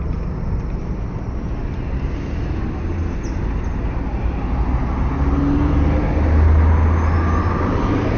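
City street traffic: a steady hum of engines and tyres, with one vehicle's engine hum growing louder and nearer from about five seconds in.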